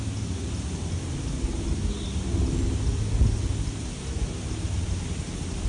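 Wind buffeting the microphone outdoors, a loud, steady low rumble.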